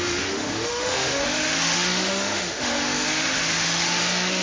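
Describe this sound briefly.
A sports car's engine driven hard, revving up through the gears with the pitch dropping at each shift.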